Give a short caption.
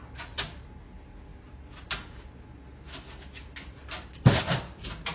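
Scattered knocks and clicks of a dog moving about under a metal stand and against kitchen cabinets while searching.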